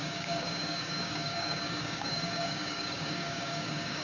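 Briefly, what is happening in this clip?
Steady blowing hiss with a constant high whine, typical of the vacuum hold-down blower under a CNC oscillating knife cutter's table running at idle. A few faint clicks come from corrugated cardboard being folded by hand.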